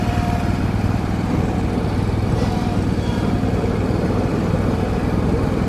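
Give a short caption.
Lawn mower engine running steadily while cutting grass, with a higher whine that comes and goes.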